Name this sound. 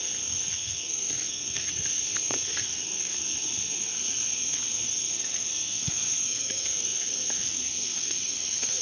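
insects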